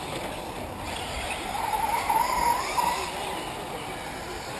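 Radio-controlled off-road model cars running on the track, with one car's motor whine rising and falling in pitch for about a second and a half near the middle.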